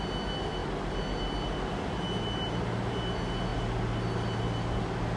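Diesel multiple-unit trains running at a station platform: a steady low engine hum that grows stronger about two seconds in, with a high, thin whine coming and going in short stretches over it.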